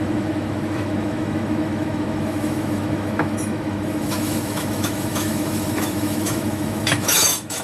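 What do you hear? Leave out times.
A steady mechanical kitchen hum.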